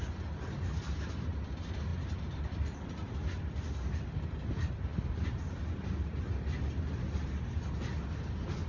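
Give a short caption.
Loaded gondola cars of a Norfolk Southern slab steel freight train rolling past.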